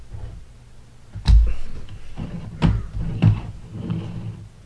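Hard objects being handled and set down on a desk: a heavy thump about one and a half seconds in, then two sharper knocks.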